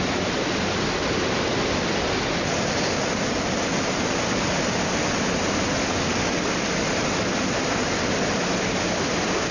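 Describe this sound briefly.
Small waterfall spilling over a rock ledge into a creek pool: a steady, even rush of falling water.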